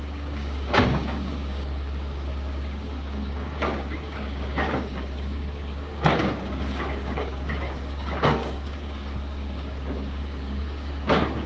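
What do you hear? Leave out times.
Kobelco SK200 hydraulic excavator's diesel engine running steadily as it digs into an earth bank.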